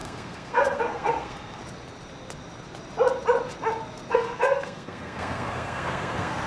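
A dog barking in short pitched barks: three in quick succession, then a run of about five. After that comes the steady noise of street traffic.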